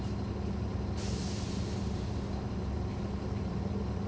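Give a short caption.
2009 NABI 40-SFW transit bus with a Caterpillar C13 diesel engine running steadily.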